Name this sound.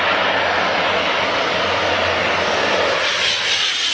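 airplane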